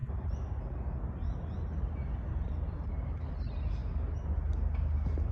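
Outdoor ambience: a low steady rumble with a few short, high bird chirps scattered through.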